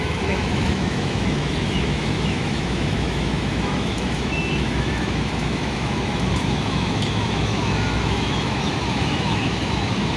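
Steady outdoor city ambience: distant road traffic as a low rumble under an even hiss, with a few faint short high tones now and then.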